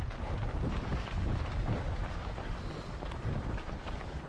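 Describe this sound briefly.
Wind buffeting the microphone.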